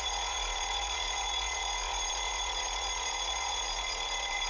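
Alarm clock bell ringing continuously at a steady, loud level, a bright ring of many high tones with no break.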